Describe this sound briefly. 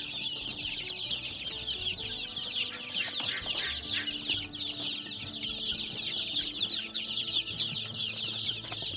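A brood of 17-day-old desi chicken chicks peeping constantly, many short high chirps overlapping into a dense chorus. They are hungry chicks calling for feed and water, their feeders empty.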